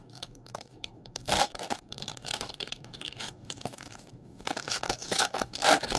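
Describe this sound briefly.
Trading cards and their plastic packaging handled close to the microphone.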